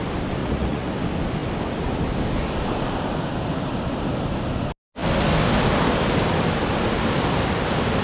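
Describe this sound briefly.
Steady rush of white water from a mountain waterfall tumbling over rock.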